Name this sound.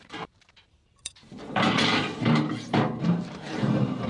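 grapple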